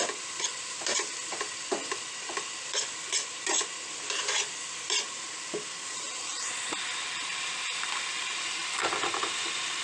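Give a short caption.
A metal spoon stirs and scrapes chicken taco filling in a stainless skillet, clinking against the pan over a steady sizzle of frying.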